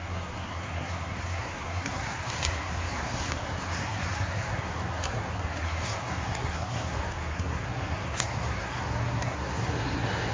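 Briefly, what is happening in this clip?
Gloved hands digging through wood-chip mulch and soil, with scattered crackles and rustles of chips and roots over a steady low background rumble.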